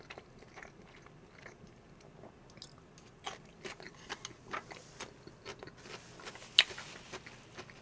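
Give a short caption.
Close-miked mouth sounds of a man chewing a mouthful of creamy pasta: faint, scattered wet clicks and smacks.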